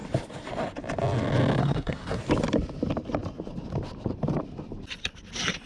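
Handling noise of gloved hands gripping and tugging at a scooter battery wedged tight in its plastic compartment: scattered knocks and clicks with a stretch of rubbing and scraping about a second in.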